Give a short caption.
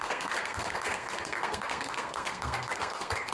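Applause: many people clapping steadily.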